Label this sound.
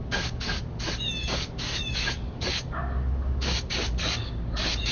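spray gun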